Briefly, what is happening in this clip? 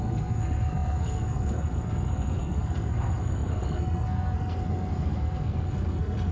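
Car ferry's engines rumbling steadily beneath the vehicle deck.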